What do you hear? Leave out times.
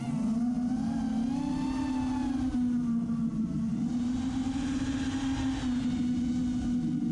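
The four Racerstar BR2205 2300kv brushless motors of a 5-inch FPV race quad whining, the pitch climbing and dropping again and again as the throttle is punched and eased, with a few deep dips. Wind rushes over the onboard GoPro's microphone underneath.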